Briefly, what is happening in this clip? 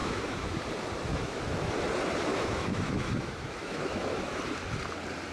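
Small waves washing up and breaking on a sand beach, with wind buffeting the microphone.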